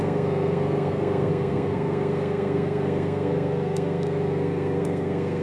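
A steady machine hum: a low drone made of several held tones that stays level throughout.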